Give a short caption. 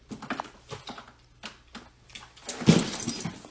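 A cat jumping about on a carpeted cat tree: scattered light taps and knocks.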